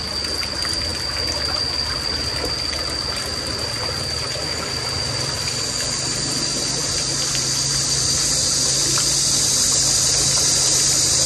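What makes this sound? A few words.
insects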